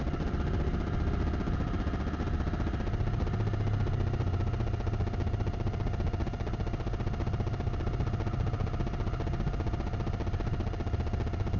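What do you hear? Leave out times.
Motorcycle engine running as the bike rides along, a steady drone whose pitch shifts a couple of times.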